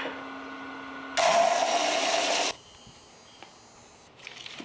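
Disc sander running with a steady motor hum, then a wooden wedge pressed against the sanding disc for about a second and a half, a loud sanding hiss that stops suddenly. Near the end, light clicks of small wooden blocks being handled.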